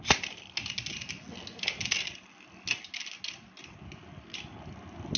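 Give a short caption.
Two metal-rimmed Beyblade spinning tops battling inside a plastic lid: a run of sharp, irregular clicks and clacks as they collide.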